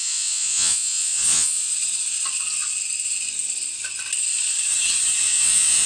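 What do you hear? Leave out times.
Angle grinder running with a steady, high-pitched whine, grinding the edge of a brass sheet channel held against its disc.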